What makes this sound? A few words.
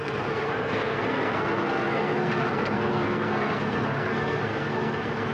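vehicle engine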